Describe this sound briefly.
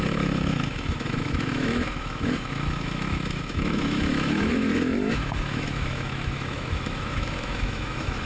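Enduro dirt bike engine running on board as the bike rides a rough forest trail, the throttle rising and falling.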